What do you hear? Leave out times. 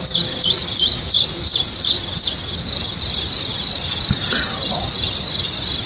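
Crickets chirping in a grassy meadow: a steady high-pitched trill.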